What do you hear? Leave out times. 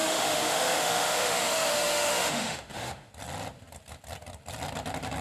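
Mud-bog pickup truck engines under heavy throttle as the trucks churn through a mud pit.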